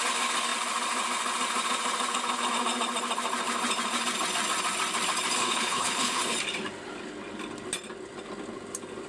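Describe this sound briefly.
Drill press running a large hole saw through a sheet of easy-drilling plastic.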